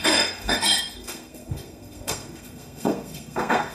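Kitchen utensils and dishes clinking and clattering in a series of separate knocks, several with a short metallic ring.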